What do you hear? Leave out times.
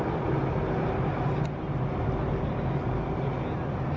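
Prevost tour coach's diesel engine running as the coach drives past close by and pulls away, a steady loud engine drone over road noise.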